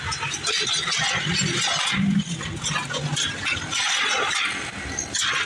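Sheet metal being handled: scraping and light clinks of galvanized sheet and steel strips, with many short clicks over a busy, noisy background.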